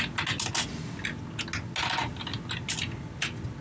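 Computer keyboard typing: irregular short keystrokes, a quick run in the first second, another cluster about two seconds in, and a few single taps near the end.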